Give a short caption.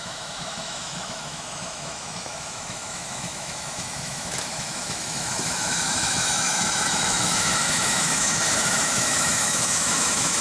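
GWR 5700 Class 0-6-0 pannier tank steam locomotive and its vintage coaches running into the station.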